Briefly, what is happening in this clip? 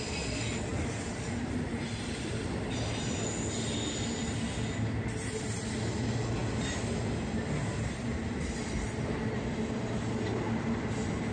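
Autorack freight cars rolling past, a continuous loud rumble and clatter of steel wheels on rail. A thin, high, steady wheel squeal sits over it.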